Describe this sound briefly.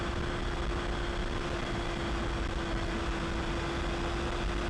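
Electric motor and pusher propeller of a Multiplex EasyStar II RC foam plane running at steady cruise throttle, heard from the onboard camera: an even, steady hum with wind rushing over the microphone.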